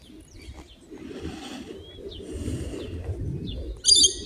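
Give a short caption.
Small birds chirping in short, scattered calls.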